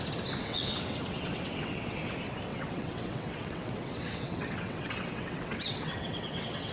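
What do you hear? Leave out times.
Birds chirping and trilling over a steady hiss of background noise.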